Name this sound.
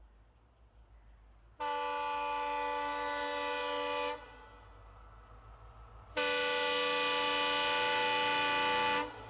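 train horn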